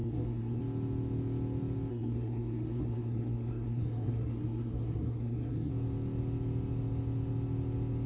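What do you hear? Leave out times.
Rolls-Royce Trent XWB turbofans of an Airbus A350, heard from the cabin over the wing while climbing after a full-power take-off: a loud, steady drone with a low hum and several engine tones.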